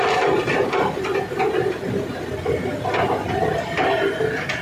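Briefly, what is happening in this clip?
Rain falling outside a window, heard from indoors.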